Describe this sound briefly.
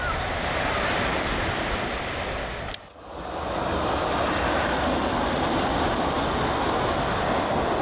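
Wooden electric tram of the Sóller line running on street-embedded rails, a steady rolling rumble of wheels on track.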